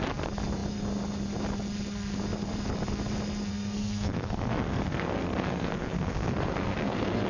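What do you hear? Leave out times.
DJI F450 quadcopter's electric motors and propellers humming steadily, heard from on board, with strong wind buffeting the microphone. The pitch of the hum shifts slightly several times as the throttle changes.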